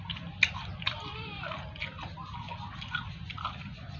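Chewing and biting of crunchy unripe green mango with rice, with a sharp crunch about half a second in and another about a second in. Faint high chirps in the background.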